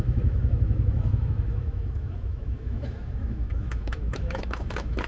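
Low rumble of road traffic, with a few people clapping from about three and a half seconds in, as the ribbon is cut.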